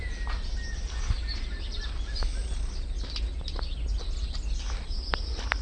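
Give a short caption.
Outdoor ambience: small birds chirping and twittering.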